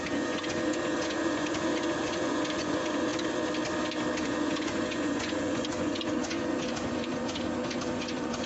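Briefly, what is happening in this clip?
Old black desi stationary engine of 26 hp, a diesel, running steadily under load and driving a chakki flour grinder through flat belts. The mix is a continuous mechanical din with a rapid ticking clatter and a steady hum.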